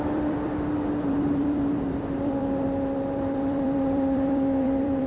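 1992 Honda CBR250RR's 250 cc inline-four running at steady revs through its aftermarket Musarri exhaust while under way, over a steady rush of wind noise. The engine note eases slightly about one and a half seconds in, then holds steady.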